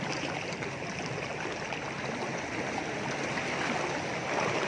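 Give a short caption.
Small sea waves washing and splashing against a rocky shore, a steady rush of water that swells louder a couple of times.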